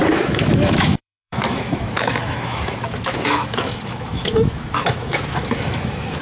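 Stunt scooter riding on a concrete skatepark: wheels rolling with loud wind noise on the microphone, cut off by a brief silence about a second in. After that come scattered clicks and knocks of the scooter's wheels and deck on concrete, with one sharper knock past the middle.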